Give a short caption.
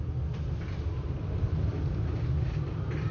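Adtranz GT6M low-floor tram standing at a stop with its equipment running: a steady low rumble with a faint thin high whine.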